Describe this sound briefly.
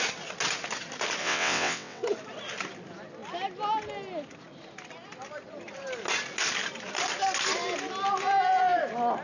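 Steel longswords clashing against each other and striking plate armour in an armoured sword duel: irregular sharp metallic clangs, often several in quick succession, with voices in the background.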